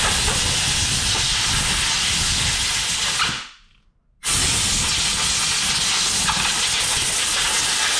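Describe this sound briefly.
Compressed-air blow gun blasting: a short burst.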